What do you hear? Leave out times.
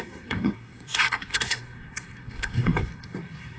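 Metal bolts clicking and clinking against the metal flange of a new radiator fan clutch as they are handled and set into the fan's bolt holes.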